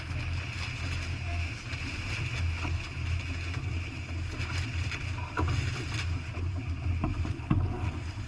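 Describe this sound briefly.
Wind buffeting the microphone of a camera on a sailboat heeled under sail, with water rushing past the hull.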